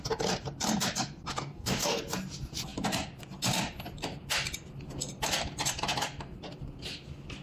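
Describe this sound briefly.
Irregular clicks and clinks of a wrench working bolts on a stainless steel conveyor frame, loosening screws to adjust its position.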